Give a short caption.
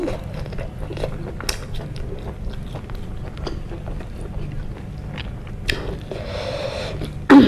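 Close-miked chewing of pork curry and rice, with many small, irregular wet clicks and smacks of the mouth.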